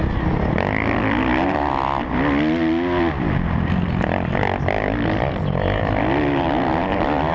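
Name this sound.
dirt bike engine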